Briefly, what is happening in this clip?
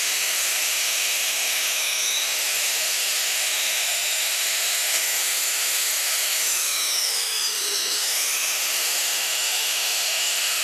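Small handheld electric polisher running a buffing disc against a steel knife blade clamped in a vise: a high motor whine over the hiss of the disc on metal.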